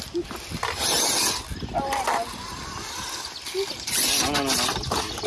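People talking outdoors, their voices coming and going. About a second in, a brief hiss stands out between the voices.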